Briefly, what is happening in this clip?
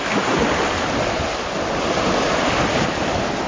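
Small sea waves washing onto a sandy shore.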